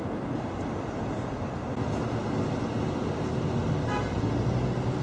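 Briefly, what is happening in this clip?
Steady rumble of cars and traffic.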